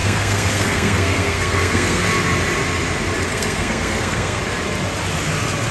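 Steady low hum under an even wash of background noise, with no clear single event.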